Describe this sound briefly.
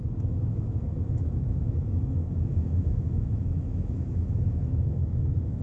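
Car driving along a road, heard from inside the cabin: a steady low rumble of engine and road noise.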